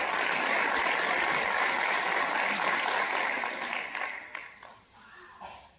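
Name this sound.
audience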